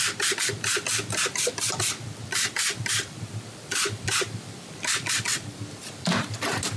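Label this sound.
paintbrush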